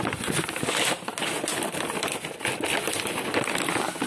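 Dry dog kibble rattling in a hard plastic slow-feeder bowl as it is handled: a dense run of irregular clicks, with a louder knock about a second in.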